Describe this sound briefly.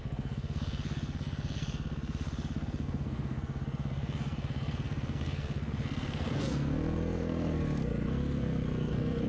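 KTM EXC enduro motorcycle engine, heard close up from the bike itself, revving up and down continuously while being ridden over a rough forest trail.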